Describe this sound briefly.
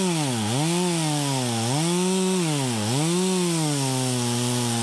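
Two-stroke chainsaw cutting up felled pine trees, the engine revving up and down again and again as it cuts.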